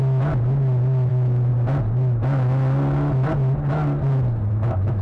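Rally car engine heard loud from inside the cabin, running hard at a steady pitch with short breaks in the note every second or so, then dropping to a lower pitch near the end.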